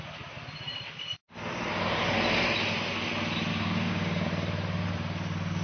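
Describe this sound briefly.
Rain on a wet street with traffic passing and a few bird chirps.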